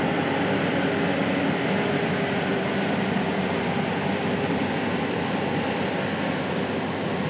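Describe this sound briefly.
Heavy-haul semi truck's diesel engine running under load with tyre noise as the multi-axle rig rolls past, a steady drone that slowly fades as it moves away.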